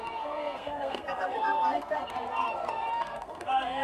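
Several young children's high voices calling and chattering at once, overlapping throughout.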